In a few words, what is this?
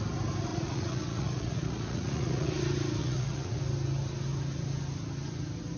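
vehicle engine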